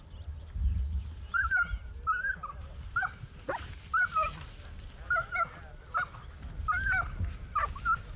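Ibizan hound (podenco ibicenco) giving short, high yelping barks, about a dozen at irregular intervals starting about one and a half seconds in, while hunting through scrub for rabbit.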